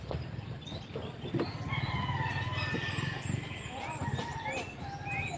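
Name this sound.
rooster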